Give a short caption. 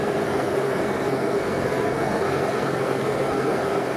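Cabin noise of a Diamond DA40 light aircraft in flight: the steady drone of its piston engine and propeller, mixed with rushing airflow, heard from inside the cockpit.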